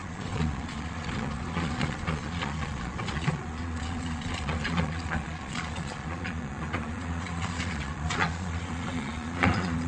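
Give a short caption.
Caterpillar excavator's diesel engine running steadily while it drops demolition debris into a steel dump trailer, with scattered knocks and clatter of wood and scrap landing.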